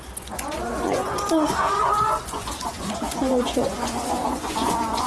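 Hens clucking, a run of short repeated calls that come and go through most of the stretch.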